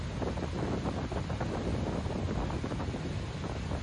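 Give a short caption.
Multi-tiered waterfall rushing steadily down into a narrow rock gorge, with wind buffeting the microphone.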